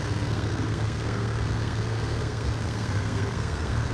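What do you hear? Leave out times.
A boat's motor running steadily at low speed, a constant low drone heard from aboard, with water and wind noise over it.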